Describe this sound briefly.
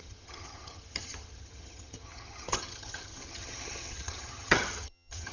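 Molded block of compacted baking soda crumbled in the hands: faint soft crunching and trickling powder.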